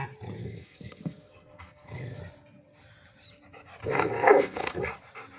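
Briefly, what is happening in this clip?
Rottweiler panting as it plays with an old tyre.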